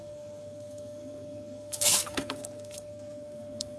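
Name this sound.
dog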